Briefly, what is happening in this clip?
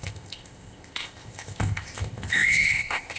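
Plastic parts of a semi-automatic washing machine being handled and cleaned.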